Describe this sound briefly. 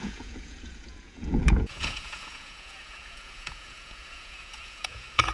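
A canoe scraping and bumping along a brushy stream bank, heard as a muffled rumbling with knocks.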